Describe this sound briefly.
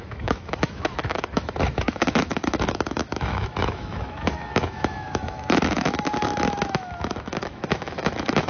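Fireworks display.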